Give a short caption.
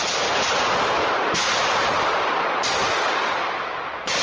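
H&R .22 LR handgun fired again and again at an uneven pace, well over a dozen shots, each crack trailing a long echo in an indoor shooting range.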